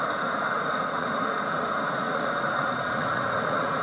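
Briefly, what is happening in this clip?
Old VHS tape audio with no clear source.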